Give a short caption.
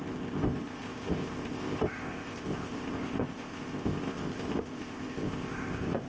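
Car moving slowly in the rain, heard from inside the cabin: a steady low engine and road hum.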